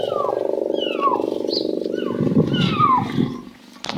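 Kittens mewing repeatedly: short, high calls that fall in pitch, about two a second, over a steady low hum. Rustling near the end, then a sharp click just after four seconds.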